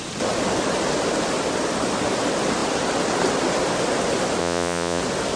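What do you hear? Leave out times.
Heavy rain and thunder.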